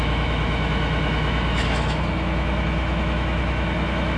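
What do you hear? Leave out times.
John Deere 4555 tractor's six-cylinder diesel engine running steadily while its hydraulics unfold the wings of a John Deere 635 disk harrow.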